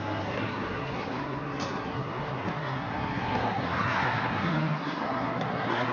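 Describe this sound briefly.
A fifth wheel's two roof air conditioners running.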